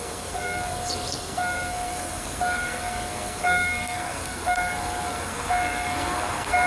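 Level-crossing warning signal beeping, a steady pitched tone about once a second, each beep about half a second long. The approaching railbus is faintly audible underneath, growing louder near the end.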